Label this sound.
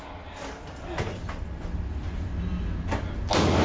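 gunshot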